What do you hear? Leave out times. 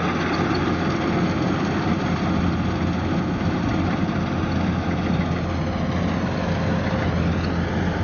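Kubota DC-105X combine harvester running while cutting rice: a steady low diesel engine drone under dense mechanical noise.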